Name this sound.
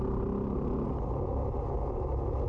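motorcycle engine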